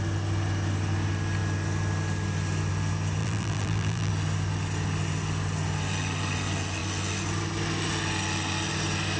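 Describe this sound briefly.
Claas Crop Tiger 30 tracked combine harvester running at working speed.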